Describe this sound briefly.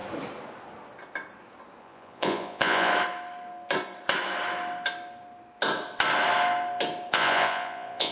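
Hammer blows, metal on metal, on a tool set against a rusted brake rotor retaining screw to break the rust loose on its threads. The blows come in short runs: a quick flurry, a few spaced strikes.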